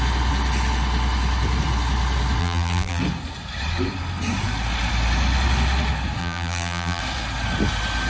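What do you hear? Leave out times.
Diesel engine of a Doosan wheeled excavator running steadily under work as the machine moves across the site.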